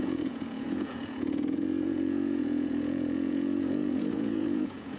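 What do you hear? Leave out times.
2021 KTM 300 XC-W TPI two-stroke dirt bike engine, exhaling through an FMF spark-arrestor muffler, revving up and down in repeated bursts of throttle on tight singletrack.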